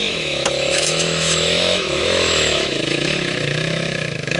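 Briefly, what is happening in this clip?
Yamaha dirt bike engine revving up and down under load as the bike claws up a steep rocky slope.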